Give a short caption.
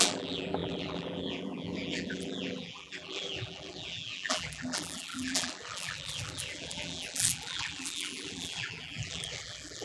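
Backyard ambience: chickens clucking and small birds chirping, with rustling of leaves and sharp knocks from the phone being handled as it brushes through the plants.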